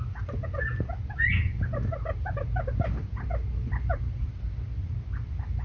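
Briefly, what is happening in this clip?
Northern bobwhite quail feeding and keeping up a soft chatter of short, quiet notes. A few louder, sharp rising chirps stand out now and then.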